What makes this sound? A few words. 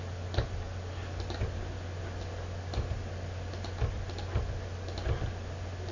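computer mouse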